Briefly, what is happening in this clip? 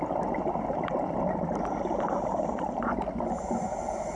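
Scuba diver breathing through a regulator underwater.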